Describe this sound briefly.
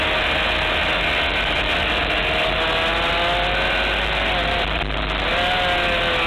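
Honda CBR600 sport bike's inline-four engine running hard at speed, heard from on board. Its pitch falls and rises with the revs.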